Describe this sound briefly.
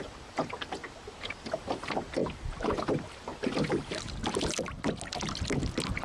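Water splashing and hissing along the hull of a Swampscott dory under sail.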